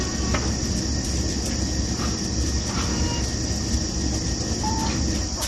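Steady high insect chirring, like crickets, over a low rushing noise, with a couple of short high chicken calls about four and a half seconds in.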